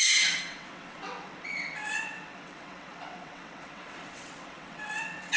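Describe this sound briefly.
Eclectus parrots calling.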